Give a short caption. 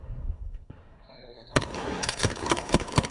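Gunfire from several different guns in quick succession: two long runs of rapid, evenly spaced shots, with single sharp shots and a few longer, louder blasts between them.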